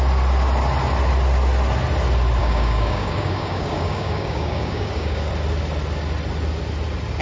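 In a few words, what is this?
tram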